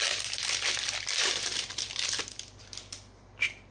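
Crinkling and tearing of a trading-card booster pack's wrapper as it is ripped open, for the first two and a half seconds, then three light, sharp clicks as the cards are handled.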